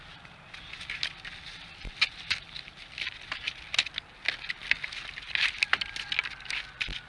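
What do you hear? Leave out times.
Sticks and twigs of a bald eagle nest crackling, rustling and clicking irregularly as two bald eagles shift about on it and handle a large stick.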